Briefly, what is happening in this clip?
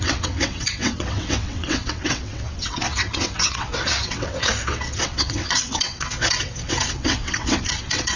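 Wooden chopsticks clicking and scraping against a ceramic bowl while picking up the last of the food, many short irregular clicks, with chewing.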